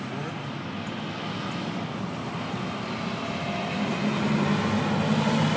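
A steady low engine drone over outdoor background noise, slowly growing louder.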